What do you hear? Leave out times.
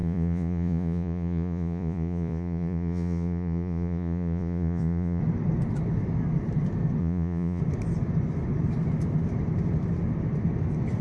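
Steady low cabin noise inside an Airbus A350-900 in flight, the hum of engines and airflow.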